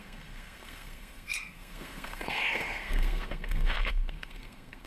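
A stainless steel sierra cup is lifted off its hook on a metal hanging rail and clinks once with a brief ring about one and a half seconds in. This is followed by rustling, a low rumble and a few soft knocks as it is handled.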